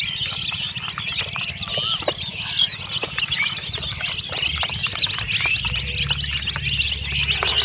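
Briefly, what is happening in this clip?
A flock of baby chicken chicks peeping continuously, many short high chirps overlapping into a steady chatter.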